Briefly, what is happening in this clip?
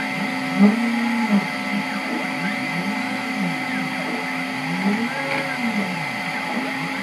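Stepper motors of a CNC 3018 engraving machine whining as its laser head moves across the work, over a steady hum.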